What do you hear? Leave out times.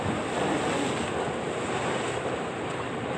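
Steady rush and splash of waterslide water: a rider shooting out of an enclosed speed-slide tube into the landing pool.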